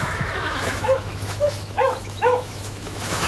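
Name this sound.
animal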